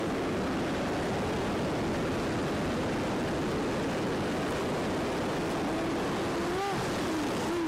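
Loud, steady rushing noise of surf and wind on the microphone, with no break. A faint voice calls out briefly near the end.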